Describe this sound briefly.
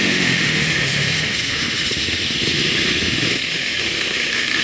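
Motocross dirt bike engine heard from the rider's onboard camera, revving up in repeated rising sweeps and dropping back between them as the rider accelerates, shifts and rolls off. A steady high rush sits over it the whole time.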